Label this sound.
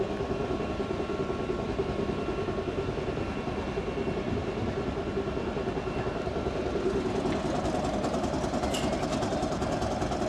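streetcar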